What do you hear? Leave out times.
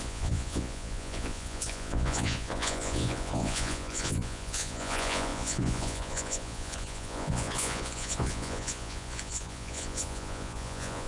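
Irregular footsteps crunching and knocking over debris, with scattered sharp clicks and low thuds.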